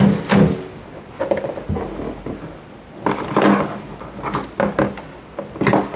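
Hands handling a cardboard packing box and lifting out a plastic power adapter and its cable: scattered light knocks and rustles at irregular intervals.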